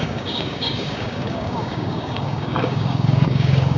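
Small motorbike engine running, with a steady low note that gets louder about halfway through.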